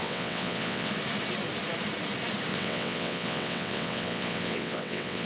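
Sheet-fed printing press running at production speed, a loud steady mechanical noise with a rapid even rhythm and a low hum. Voices murmur faintly under it near the end.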